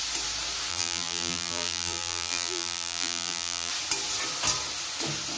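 Chopped onions, tomatoes and garlic sizzling in hot oil in a metal kadai as they are sautéed and stirred with a steel spoon. A few sharp clicks and scrapes come from the spoon against the pan.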